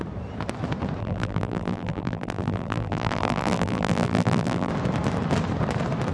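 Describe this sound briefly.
Aerial fireworks display: a continuous, dense barrage of shell bursts and crackling, with no pause.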